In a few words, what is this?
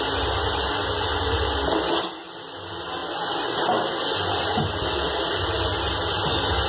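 tap water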